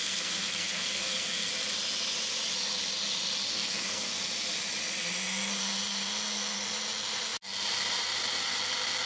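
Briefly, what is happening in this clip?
Small personal blender grinding yellow split peas.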